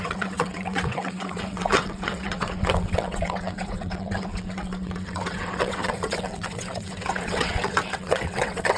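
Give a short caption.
Two Cane Corsos eating a wet mix of fresh dog food and kefir from stainless steel bowls: continuous wet lapping, slurping and chewing, with many small clicks.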